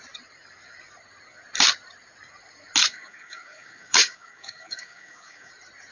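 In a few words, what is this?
wood knocking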